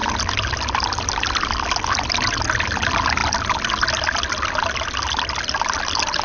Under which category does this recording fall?
Soundscapes > Nature